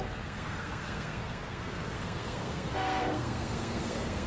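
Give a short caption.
Street traffic noise running steadily.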